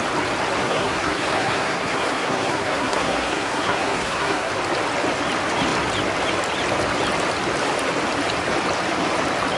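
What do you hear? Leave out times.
River water flowing steadily over rippled shallows, an even rushing hiss with a few faint ticks.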